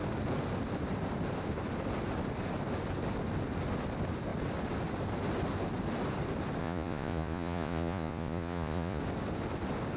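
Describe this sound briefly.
Steady wind rush on the microphone mixed with road noise from a vehicle travelling at highway speed, loud and unchanging throughout.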